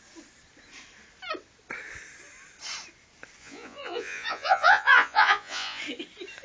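People laughing: scattered at first, then breaking into loud, hearty laughter about three and a half seconds in.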